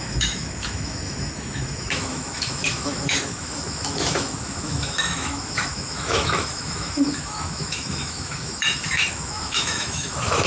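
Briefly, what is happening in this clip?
Crickets chirping in a steady chorus, with frequent light clinks and knocks of dishes and utensils, a few of them sharper and louder.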